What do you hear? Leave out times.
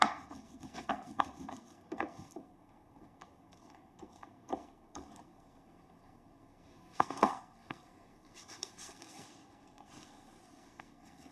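Paint roller being worked back and forth in a plastic paint tray to load it: a run of irregular sticky clicks and scrapes.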